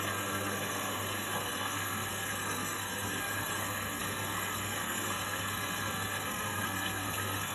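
Indesit front-loading washing machine running: a steady low hum under an even hiss, with no change in level.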